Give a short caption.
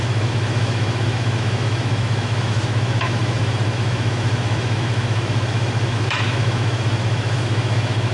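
Steady low hum of a running kitchen appliance.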